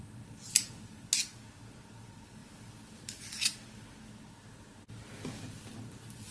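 Two metal teaspoons clicking and scraping against each other as chocolate paste is pushed off one spoon with the other: four short, sharp clicks in two pairs.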